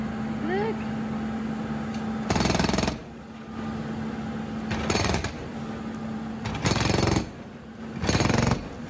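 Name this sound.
hydraulic hammer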